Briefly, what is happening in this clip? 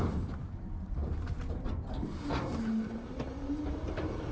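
Front-load garbage truck's packer compacting trash in the hopper. A low engine drone runs under a whine that dips and rises in pitch, with repeated cracking and creaking of trash being crushed.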